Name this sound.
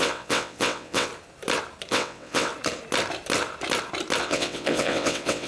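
paintball marker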